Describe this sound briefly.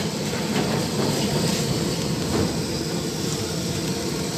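Fried rice being stir-fried in a steel wok: a metal spatula scraping and clinking against the pan over a steady sizzle.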